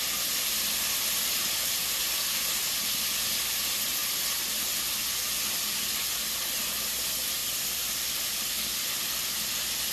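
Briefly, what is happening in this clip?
Chicken frying in hot oil in a deep pot, a steady sizzle throughout.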